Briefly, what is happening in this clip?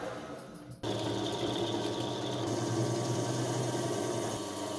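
Benchtop drill press running steadily.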